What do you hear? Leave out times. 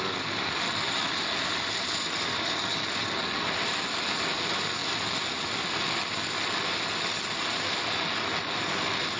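Gas torch flame hissing steadily, heating a copper capillary joint for silver brazing.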